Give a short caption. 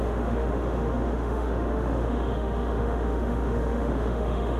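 Steady drone of a fire engine's diesel engine running, a low hum with a steady mid tone.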